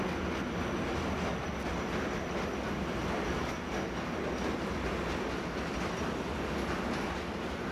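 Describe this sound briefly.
Intermodal freight train's container flat wagons rolling past on the rails, a steady rumble of wheels on track.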